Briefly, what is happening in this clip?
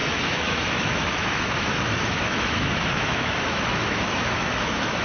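Heavy rain pouring down steadily as a dense hiss.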